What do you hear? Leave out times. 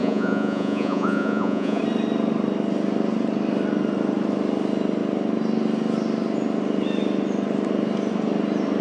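Steady low hum, like engines running, with scattered short bird chirps over it.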